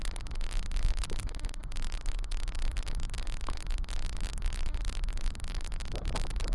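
Steady, loud rushing noise with a constant crackle on the microphone of a camera held at the water's surface.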